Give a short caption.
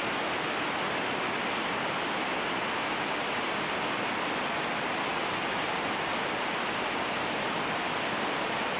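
Whitewater rapid rushing steadily over rock ledges, a loud, even roar of churning water.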